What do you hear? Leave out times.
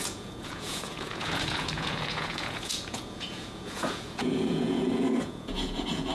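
Baking paper rustling and crinkling as it is peeled off a baked chocolate sponge sheet and handled on a wooden table, with a few sharp taps and knocks.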